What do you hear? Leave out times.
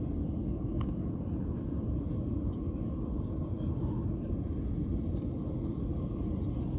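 Cabin noise of a Ryanair Boeing 737 airliner in its climb after takeoff: the jet engines and rushing air make a steady, deep noise that does not change.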